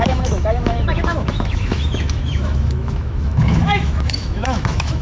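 Basketball bouncing on an outdoor concrete court, a few sharp separate bounces during a fast break, with players shouting over it.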